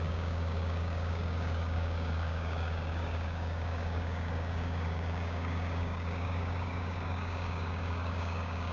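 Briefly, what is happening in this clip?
Ford 8000 tractor's six-cylinder diesel engine running steadily under load as it pulls a five-furrow plough through the soil.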